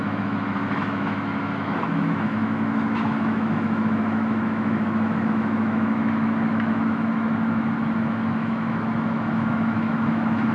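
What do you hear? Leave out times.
Diesel engine of a tracked excavator running steadily, its note stepping up and down a few times as it works.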